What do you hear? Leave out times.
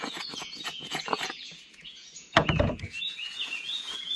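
Hand tools working wood, with birds singing throughout.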